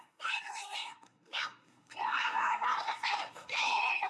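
Girls shouting and screaming in high voices without clear words, with a longer, rougher scream about halfway through.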